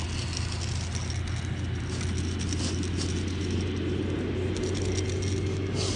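Steady low mechanical hum, like a running engine, unchanging throughout, with a few faint ticks near the end.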